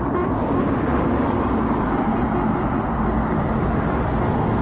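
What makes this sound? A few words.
truck horn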